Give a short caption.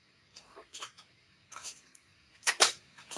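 Clear plastic toy packaging crinkling and rustling as it is handled, mixed with small plastic toy pieces clicking and clattering on a tabletop.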